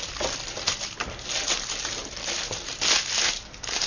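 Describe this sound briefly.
Clear plastic film packaging being unwrapped and handled.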